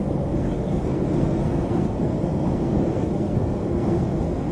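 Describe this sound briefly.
Steady, low rumble of cabin noise inside a Boeing 737-500 in flight, from its CFM56-3 turbofan engines and the air rushing past the fuselage, heard from a window seat beside the wing.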